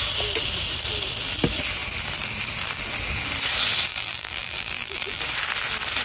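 Raw pork belly slices sizzling as they are laid into a hot cast-iron skillet. The frying starts suddenly as the first slices go in and keeps up steadily, with a few sharp crackles.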